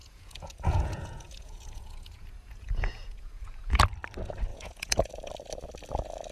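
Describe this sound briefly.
Sea water sloshing and gurgling around an action camera at the surface, with irregular knocks and splashes.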